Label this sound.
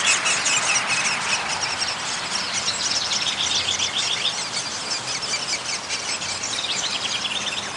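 woodpecker nestlings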